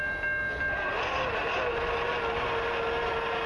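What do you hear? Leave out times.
Container-laden well cars of a freight train rolling past.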